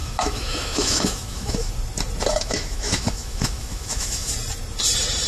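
Plastic lid being fitted and pressed onto the barrel of a one-pound National Geographic starter rock tumbler, loaded with rocks, grit and water: a string of light clicks and knocks, then a short rustle near the end.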